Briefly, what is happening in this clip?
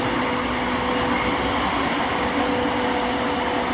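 Running noise heard inside an E231-1000 series electric train (equipment-renewed car) moving at steady speed.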